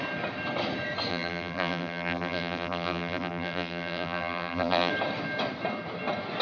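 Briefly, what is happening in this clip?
Freight cars rolling over a street-level grade crossing, wheels clicking over the rail joints.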